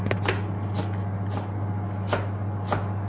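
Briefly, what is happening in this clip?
Knife chopping cooked vermicelli on a plastic cutting board.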